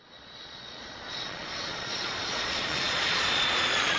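Jet aircraft engines growing steadily louder as the plane approaches, with a high whine that slowly falls in pitch.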